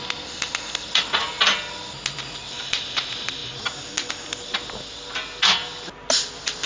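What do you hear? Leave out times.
TIG welding on stainless-steel tube with an Arccaptain 200P AC/DC welder: a faint steady high-pitched whine with many scattered sharp ticks and clicks.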